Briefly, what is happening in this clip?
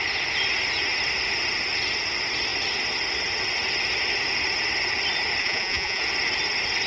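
A continuous insect chorus: two steady, shrill high-pitched drones over a low background hiss.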